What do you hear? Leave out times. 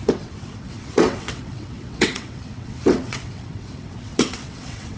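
Small fabric game pillows tossed up, caught in the hand and dropped onto a hardwood floor.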